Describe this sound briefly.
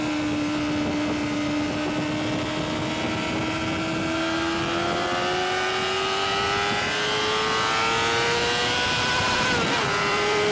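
Yamaha R6 sport bike's inline-four engine, heard from onboard, accelerating through the gears.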